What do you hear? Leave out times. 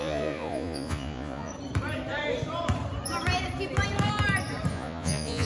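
A basketball being dribbled on a hardwood gym floor during a game, with repeated bouncing thuds and people's voices echoing around the gym.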